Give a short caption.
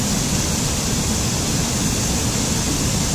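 Steady rush of fast-flowing river water.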